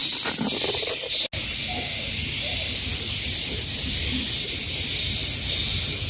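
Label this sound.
machete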